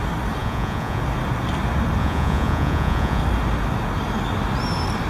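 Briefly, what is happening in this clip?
Steady city traffic noise: a continuous rumble of road vehicles, with a few faint high chirps above it.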